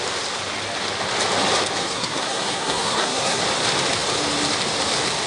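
Churning splashes of a heat of swimmers sprinting freestyle just after the dive start, a steady rushing water noise that swells slightly after about a second and a half.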